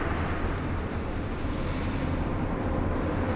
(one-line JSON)
{"title": "Namur, Belgique - The viaduct", "date": "2016-04-19 07:15:00", "description": "This viaduct is one of the more important road equipment in all Belgium. It's an enormous metallic viaduct on an highway crossing the Mass / Meuse river. All internal structure is hollowed.\nThis recording is made inside the box girder bridge. Trucks make everything terribly vibrate, and all duckboard is slowly jumping. It makes this parasite bling-bling sound, but that's normal, as it's a segmental bridge. Swings are huge !", "latitude": "50.47", "longitude": "4.92", "altitude": "73", "timezone": "Europe/Brussels"}